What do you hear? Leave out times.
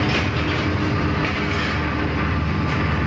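Screw-type oil expeller running steadily: a loud, constant low machine hum with scattered sharp clicks and cracks.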